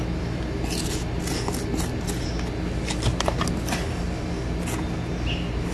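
A metal spoon scraping and scooping into packed sand, in a series of short, faint gritty scrapes about once a second, with sand flicked out of the hole.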